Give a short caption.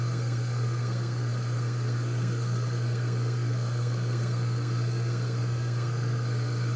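Steady electrical hum of an HFI 3 kW induction heating system running during a soldering heat.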